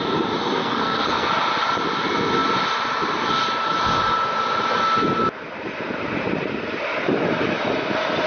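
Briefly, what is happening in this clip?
Airbus A321neo's Pratt & Whitney PW1100G geared turbofans running at taxi idle: a loud, steady jet rush with a thin steady whine.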